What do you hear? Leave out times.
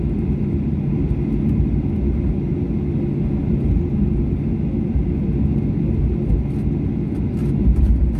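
Steady rumble and hum of an airliner cabin during taxi, from the jet engines running at low thrust as the plane rolls along the taxiway. Faint clicks and light knocks are scattered through it.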